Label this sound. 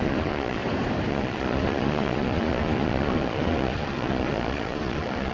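river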